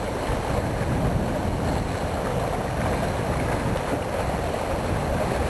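Wind buffeting the microphone over a steady rush of water along a boat under way at sea.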